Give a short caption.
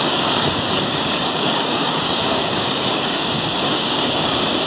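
A waterfall rushing steadily as water pours over a smooth rock slab into a pool.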